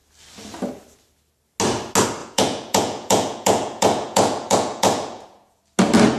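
A hammer striking the handle of a ratchet fitted with a Torx socket: about ten sharp metal strikes at roughly three a second, then two more near the end. The hammering is shock-loosening a stuck Torx bolt on the windshield hinge.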